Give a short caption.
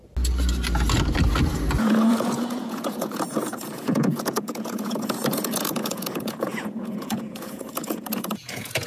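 Plastic dashboard trim being handled and pressed into place around a car head unit: rustling with a series of sharp plastic clicks and knocks.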